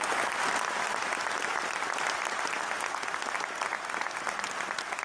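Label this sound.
applause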